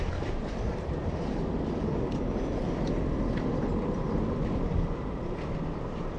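A bicycle rolling over a brick-paved street, heard from the handlebars. The tyres give a steady rumble on the bricks, with light rattling and clicks scattered through it.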